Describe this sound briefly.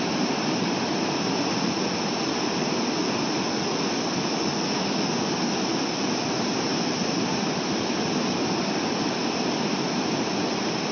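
Tall waterfall in heavy flow, pouring down stepped rock ledges into a pool: a loud, steady rush of falling water.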